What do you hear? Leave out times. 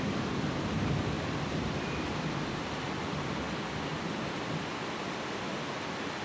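A steady rushing noise, even throughout, with no distinct events.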